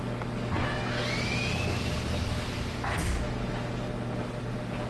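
A low steady hum with a faint thump a little under a second in and a louder short knock about three seconds in, like a cupboard door or a bump against furniture.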